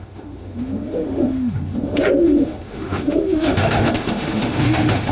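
Domestic pigeons cooing, low and repeated, with short bursts of wing-flapping in the second half.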